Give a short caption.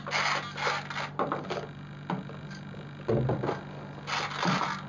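Small model tugboat in a water-filled washbasin, its propeller churning the water in irregular short bursts, with sharp clicks and knocks, over a steady low hum.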